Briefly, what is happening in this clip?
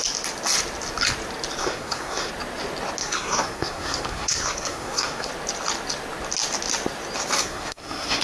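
Close-up eating sounds from cooked prawns and spiny lobster: shells cracking and being peeled by hand, with sucking and chewing, heard as a continuous run of sharp clicks and crunches.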